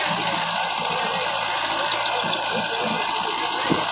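Tractor diesel engine running steadily at idle, with one sharp knock near the end.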